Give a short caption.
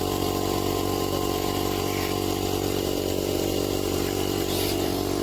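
Air compressor running steadily with an even, unchanging hum.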